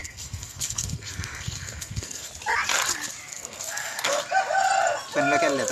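A rooster crowing, with voices nearby.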